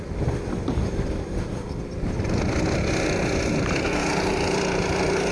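Snowmobile engine running steadily at low revs, with wind rushing on the microphone that grows louder about halfway through.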